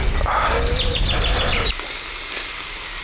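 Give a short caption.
Sausages sizzling on a grill grate over a campfire.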